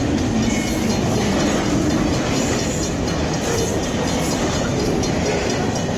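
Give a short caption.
Double-stack intermodal container train's well cars rolling past, their steel wheels running steadily on the rails.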